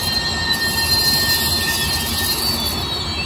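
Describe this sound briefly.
GO Transit commuter train rolling slowly to a stop.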